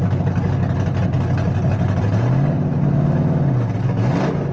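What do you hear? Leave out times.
Stock race car engine idling loudly and steadily.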